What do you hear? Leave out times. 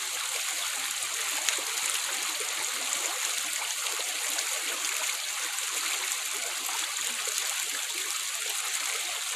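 Small, shallow stream flowing steadily over rocks: an even, unbroken sound of running water, mostly high and hissy.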